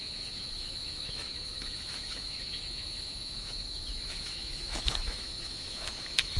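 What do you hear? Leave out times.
A steady high-pitched insect chorus, with scattered light clicks and taps of green bamboo poles being handled and tied.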